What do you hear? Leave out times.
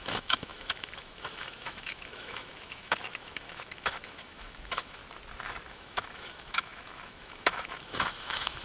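Boots crunching into firm, frozen snow, irregular steps climbing a steep slope.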